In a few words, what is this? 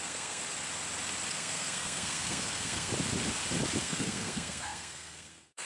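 ambient noise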